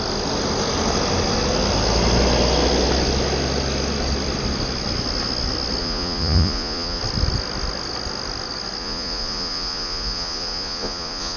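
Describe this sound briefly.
Steady, high-pitched chorus of crickets trilling without a break.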